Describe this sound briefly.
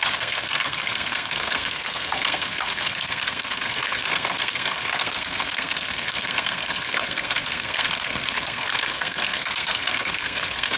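Steak and vegetables sizzling on a small tabletop grill: a steady, dense crackle of spitting fat.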